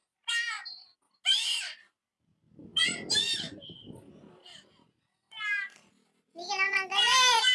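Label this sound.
meow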